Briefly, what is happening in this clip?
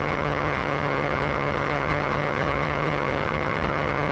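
DD51 diesel-hydraulic locomotive's twin V12 diesel engines idling steadily, a low running hum with a constant pitch.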